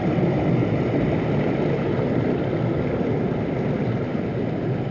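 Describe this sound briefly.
Small mountain stream rushing over rocks and little cascades: a steady rush of water.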